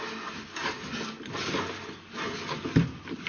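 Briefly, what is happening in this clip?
TV-16 lathe carriage being wound along the bed by its handwheel: uneven scraping and rubbing of the slide and gearing.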